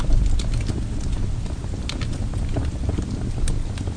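Wood fire crackling in a fireplace: irregular sharp pops and snaps over a low, steady rumble of burning, with a stronger pop right at the start.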